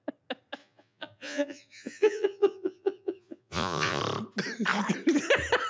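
Two men laughing hard: rapid, breathy bursts of laughter with a louder rush of breath about four seconds in.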